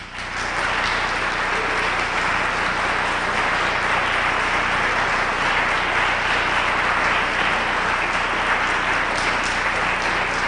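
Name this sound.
audience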